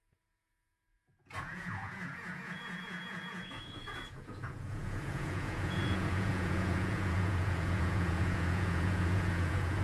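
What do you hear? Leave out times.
John Deere 7250R diesel engine cold-starting in winter.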